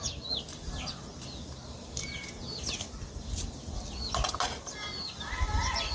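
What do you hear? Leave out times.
Water from an outdoor tap running and splashing onto a raw whole chicken in a metal tray as it is rinsed by hand.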